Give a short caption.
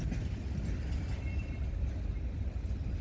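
Freight cars of a Norfolk Southern manifest train rolling past in a steady low rumble.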